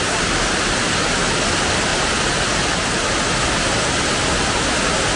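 A waterfall cascading down stepped, layered rock: a loud, steady rush of falling water that does not let up.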